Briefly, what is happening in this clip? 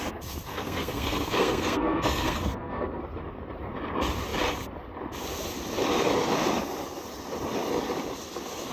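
Wind rushing over the microphone and edges scraping and chattering over firm, packed snow while descending a ski slope at speed, a continuous loud rumble that swells and eases.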